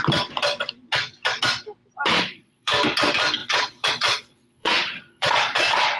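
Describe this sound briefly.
Metal wheelbarrows played as percussion instruments by a group of children: irregular, stop-start metallic clattering and rattling in quick bursts with short breaks between them.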